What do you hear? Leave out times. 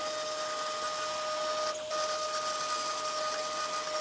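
Root 3 Lite CNC machine's spindle running with a steady whine while its bit mills copper-clad PCB board.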